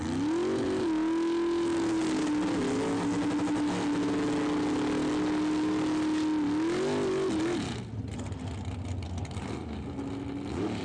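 Drag car doing a burnout: engine held at high revs with the rear tyres spinning for about seven seconds, then let off. Two short rev blips follow near the end.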